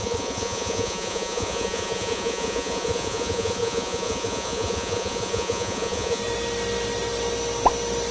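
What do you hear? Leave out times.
Router running with a dust extractor, routing a juice groove into a hardwood cutting board: a steady whine throughout.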